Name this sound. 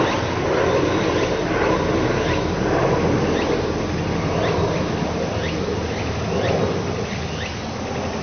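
vehicle engine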